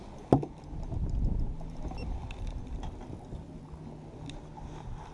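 Low rumble of wind and water around an open fishing boat, with a single sharp knock just under half a second in and a few lighter ticks after.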